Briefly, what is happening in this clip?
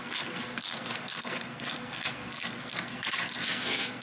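Irregular clicks, taps and scrapes of a hand tool on bolts and of hard plastic engine-bay parts being handled.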